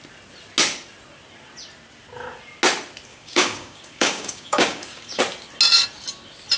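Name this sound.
clicks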